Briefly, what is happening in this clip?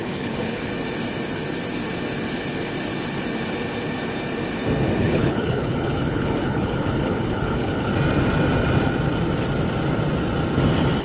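A machine-tool motor spins up with a rising whine and settles into a steady run. After a cut, a grinding wheel grinds a spinning steel part, throwing sparks.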